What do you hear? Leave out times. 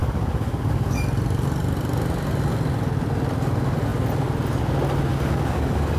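Motor scooter engines running at low speed close by.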